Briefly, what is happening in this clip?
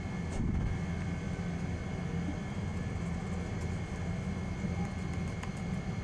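Steady low background rumble.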